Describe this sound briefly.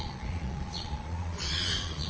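Young conure giving short, high-pitched squeaky calls, a few times.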